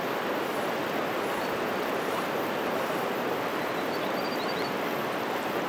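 Steady rushing of a flowing trout stream.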